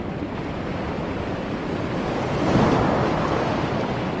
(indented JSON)
{
  "title": "Jiayo, Koto island - sound of the waves",
  "date": "2014-10-28 20:49:00",
  "description": "At the beach, sound of the waves\nZoom H2n MS +XY",
  "latitude": "22.06",
  "longitude": "121.51",
  "altitude": "6",
  "timezone": "Asia/Taipei"
}